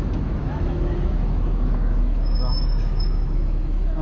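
Steady low rumble of motor traffic, with people's voices in the background and a thin high whine that comes in about halfway through.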